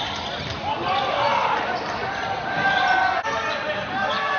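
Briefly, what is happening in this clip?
Basketball arena game sound: many crowd voices talking and calling out, with a basketball bouncing on the hardwood court, echoing around the hall.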